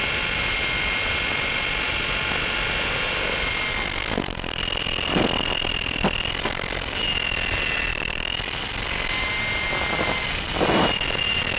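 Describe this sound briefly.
Electric RC helicopter's motor and drivetrain whining steadily in flight, heard from on board, with the pitch dipping briefly a few times.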